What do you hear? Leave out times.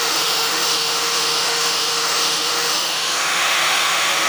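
Angle grinder with a sanding disc running steadily and grinding a steel knife blank, a motor whine over a constant grinding hiss.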